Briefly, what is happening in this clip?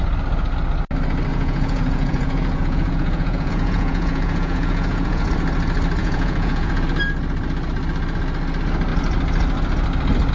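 Diesel engines of a backhoe loader and farm tractor running steadily.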